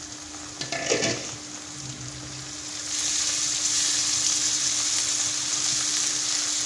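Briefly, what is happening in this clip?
Sliced onions and green peppers sizzling in oil in a frying pan, with stirring.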